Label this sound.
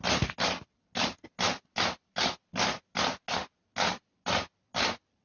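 cat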